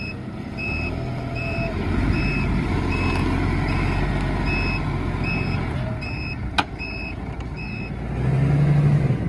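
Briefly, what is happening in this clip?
A vehicle engine running steadily.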